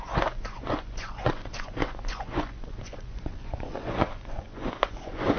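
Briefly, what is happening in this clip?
Crunching and chewing of mouthfuls of purple crushed ice in quick irregular crackles, along with a plastic spoon scraping and scooping the ice in a glass bowl.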